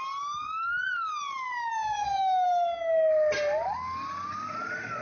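Fire engine siren wailing, its pitch climbing and falling in slow sweeps, rising about a second in, falling, then climbing again near the end.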